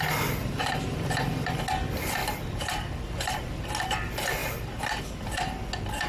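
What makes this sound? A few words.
hand tool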